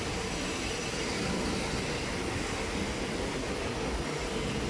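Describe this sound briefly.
SMRT C751B metro train standing at the platform, its equipment giving a steady hum with one held tone over a general noisy station wash.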